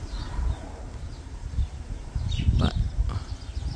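Wind buffeting the microphone outdoors: an uneven low rumble that rises and falls, with a faint natural background.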